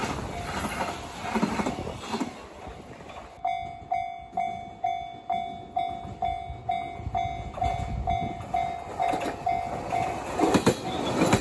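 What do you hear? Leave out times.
JR Freight EH500 electric locomotive and its container wagons passing at speed, the wheels clattering rhythmically over the rail joints.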